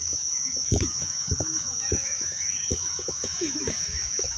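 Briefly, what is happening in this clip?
Soccer ball being dribbled on grass: a run of soft, irregular taps from the ball touches and footsteps, with a steady high whine behind them and a few brief distant calls.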